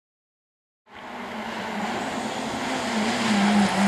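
Honda Civic rally car's engine under power, coming closer and growing louder. The sound fades in about a second in, after silence, and its pitch wavers slightly as the revs change.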